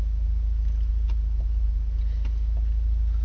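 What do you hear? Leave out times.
Steady low rumble of a car heard from inside its cabin, with faint chewing and paper-wrapper rustles from someone eating a chicken sandwich.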